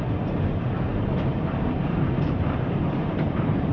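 Historic tram moving along the track, heard from inside its wooden car: a steady rumble with a few faint clicks about once a second.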